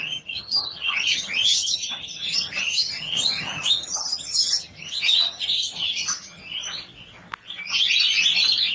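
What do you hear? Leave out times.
A flock of European goldfinches chirping and twittering continuously, many quick overlapping calls and trills at once.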